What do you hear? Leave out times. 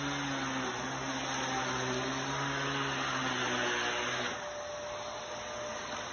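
Upright vacuum cleaner running steadily as it is pushed over a rug and sucks up a pile of fine dirt.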